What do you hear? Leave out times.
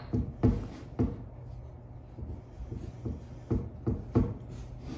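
Miniature schnauzer puppies scuffling and wrestling on a tile floor: scattered, irregular soft thumps, scrabbles and clicks, with a faint steady hum underneath.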